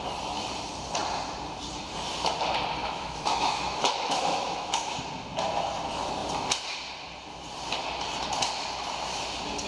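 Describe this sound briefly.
Ice hockey skates scraping and carving on the ice, broken by several sharp clacks of sticks and puck.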